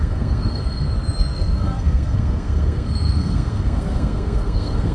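An NR-class diesel-electric locomotive hauling The Ghan slowly out of the station: a steady low rumble of the engine and rolling wheels, with a few faint, brief high squeaks over it.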